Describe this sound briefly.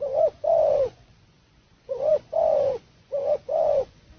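Spotted dove (terkukur) cooing, a steady run of short, rhythmic coo notes in repeated phrases broken by brief pauses.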